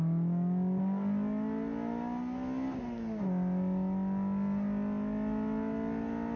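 Honda Civic four-cylinder engine revving high under hard acceleration, heard from inside the cabin. The pitch climbs, drops with an upshift about two and a half seconds in, then climbs again more slowly.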